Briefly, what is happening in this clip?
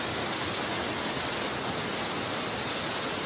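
Waterfall rushing over rock ledges.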